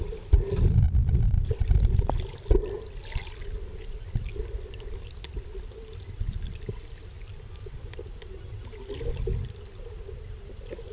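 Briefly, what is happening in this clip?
Muffled underwater water noise heard through a submerged camera: a heavy low rumble of water moving against the housing.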